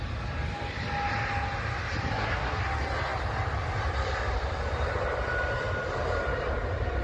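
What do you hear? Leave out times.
Jet airliner engines running on the ground, a steady rumble with a faint whine on top.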